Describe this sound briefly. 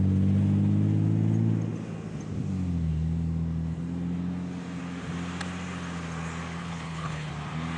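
Toyota Fortuner SUV engine revving hard in soft dune sand.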